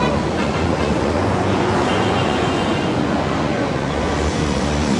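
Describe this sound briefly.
Steady city street traffic noise.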